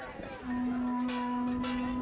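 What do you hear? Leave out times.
A horn blown in two long, steady low notes.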